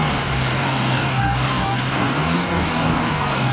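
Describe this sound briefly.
New Holland tractor's diesel engine running hard under load as it skids a log through deep mud on chained tyres.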